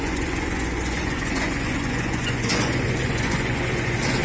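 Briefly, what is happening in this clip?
Tractor engine running steadily while pulling a seed planter during maize sowing, with a few short sharp clicks.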